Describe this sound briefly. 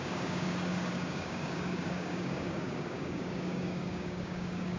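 Multiquip DCA180SSV Whisperwatt diesel generator set running at a steady speed with its enclosure doors open: a constant engine hum under the rush of its cooling fan.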